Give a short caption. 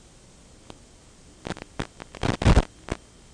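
Steady hiss and hum from an analog FPV video receiver's recorded audio channel, broken by about a dozen loud, irregular bursts of crackling static as the drone's video signal breaks up.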